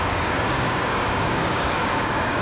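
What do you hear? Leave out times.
Loud, steady engine drone of running fairground ride machinery, unbroken throughout.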